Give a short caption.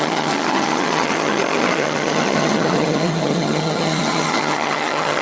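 Northern Class 158 diesel multiple unit pulling away from the platform. Its underfloor diesel engines build up in loudness.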